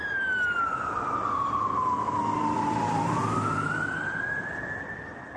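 Emergency vehicle siren on a slow wail: one long tone slides down over about three seconds, then climbs back up, over a steady low vehicle hum. Near the end a faster warbling siren starts.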